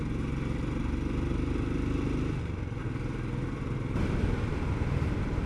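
Motorcycle engine running steadily while riding, carrying three people, heard with wind noise on a helmet-mounted microphone. The wind hiss grows about three and a half seconds in.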